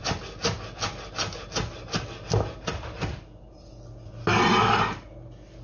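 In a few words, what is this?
kitchen knife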